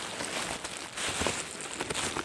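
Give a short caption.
Close rustling and crackling of leaf litter, twigs and soil as hands and a pocket knife work a boletus mushroom loose and lift it out of the forest floor. It is irregular.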